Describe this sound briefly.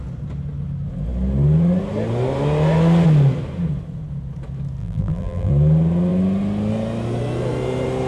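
Jeep Wrangler TJ's engine revving hard under load as its mud tyres churn through deep mud.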